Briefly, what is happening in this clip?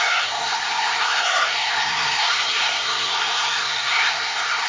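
Electric angle grinder fitted with a foam-backed sanding disc, running and sanding a solid jackfruit (langka) wood door. Its motor whine holds steady.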